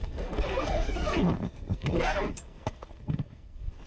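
Nylon fabric of a pop-up ice shelter rustling and scraping as someone pushes out through it in a hurry, with a couple of sharp knocks about three seconds in and rumbling handling noise on the body-worn camera.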